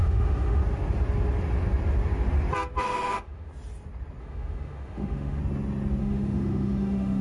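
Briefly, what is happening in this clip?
Peterbilt semi truck passing close by with a loud low rumble.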